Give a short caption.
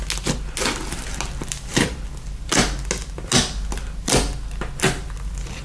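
Slime being kneaded and stretched by hand: a steady run of sticky crackles and small air-pocket pops.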